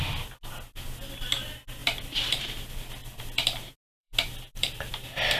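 Scattered computer mouse clicks, one every half second to a second, over a steady low electrical hum. The sound cuts out to dead silence for short moments, longest about three and a half seconds in.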